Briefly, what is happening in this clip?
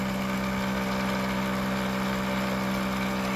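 Old air compressor running with a steady, even hum, pumping air through a homemade smoke machine that vaporizes heated baby oil for a vacuum-leak test.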